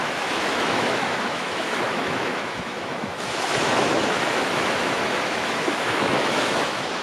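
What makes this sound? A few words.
surf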